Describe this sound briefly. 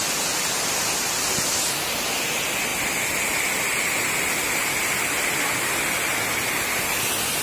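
Waterfall and stream, a steady rush of falling and tumbling water over rock.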